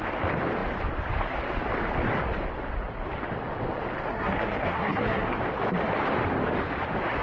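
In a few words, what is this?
surf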